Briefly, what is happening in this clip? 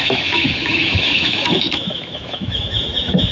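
Scattered knocks and clicks of fishing tackle being handled in a small wooden boat, over a steady high buzz.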